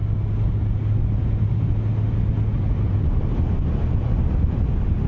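Motorcycle engine running steadily at cruising speed on the open road, with wind noise over the microphone; the engine note drops slightly about three seconds in.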